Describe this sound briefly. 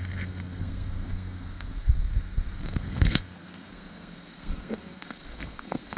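Footsteps crunching through dry fallen leaves, with irregular crackles and clicks.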